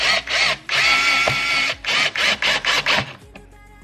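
Cordless drill/driver driving a screw into a wooden cart frame, the motor running in quick short pulses with one steadier whining stretch about half a second in, then stopping abruptly a little before the end.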